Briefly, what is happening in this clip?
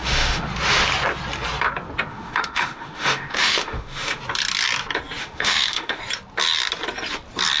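Ratchet wrench clicking in short runs, with rubbing and scraping, as the oil filter cartridge housing is threaded up and tightened. The clicking is busy through the first two-thirds.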